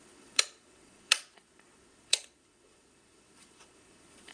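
Forward/off/reverse toggle switch on an Eastwood 21111 bead roller motor drive's control box being flipped, three sharp clicks roughly a second apart. The motor does not run.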